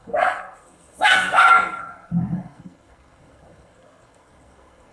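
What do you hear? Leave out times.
Dog barking repeatedly in runs of several barks.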